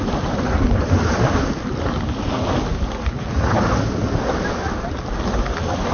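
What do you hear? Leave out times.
Wind buffeting the microphone with a steady low rumble, over the hiss of skis sliding through about four inches of fresh powder, swelling and fading with each turn.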